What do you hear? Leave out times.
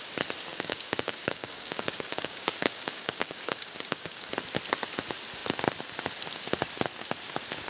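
Steady rain falling on bamboo foliage: a dense patter of many sharp individual drops over an even hiss.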